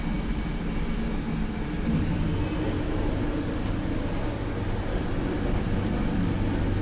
Sestri Levante, Metropolitan City of Genoa, Italie - Arrival in train in Sestri Levante
in an compartment of the italian train
dans le compartiment d'un train italien
binaural sound
son aux binauraux
Sestri Levante GE, Italy, 21 October 2016